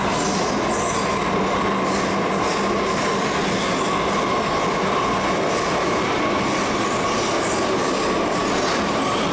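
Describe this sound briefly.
Interior running noise of an SMRT R151 Alstom Movia metro train on the move: wheels rolling on the rails.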